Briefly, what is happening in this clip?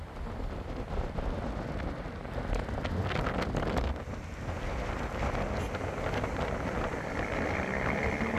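Wind rushing over the microphone with road noise from a car driving along a highway, a steady loud rush with a heavy low rumble.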